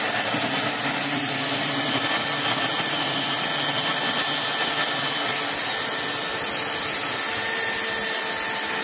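DeWalt portable metal-cutting bandsaw running and sawing through a piece of rebar: a loud, steady hiss and whine of the motor and the blade in the steel.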